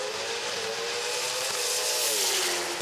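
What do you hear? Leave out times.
Two turbocharged drag-racing motorcycles revving steadily on the starting line.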